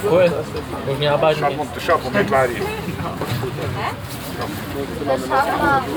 Kurort Rathen, Fährstelle Niederrathen - Reaction Ferry / Gierseilfähre, crossing river Elbe
This ferry ideally operates without a motor, so it's pretty silent and has a good ecological footprint.
(Sony PCM D50, OKM2)
Rathen, Germany, September 2018